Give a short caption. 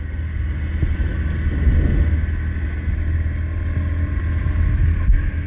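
Small wooden fishing boat's engine running steadily under way, a low even hum with a fainter whine over it, with wind on the microphone.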